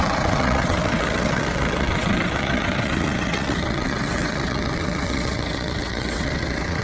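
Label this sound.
truck engine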